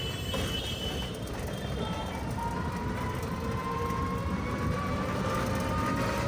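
Ride noise from inside an e-rickshaw jolting through traffic: a steady low rumble, with a thin whine that rises slowly in pitch over the last few seconds.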